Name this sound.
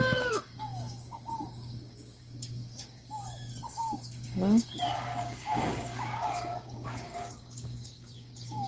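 rooster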